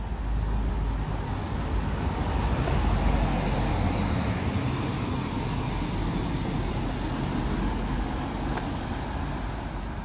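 A van driving past on the road. Its tyre and engine noise swells to a peak about three seconds in, then slowly fades as it drives away.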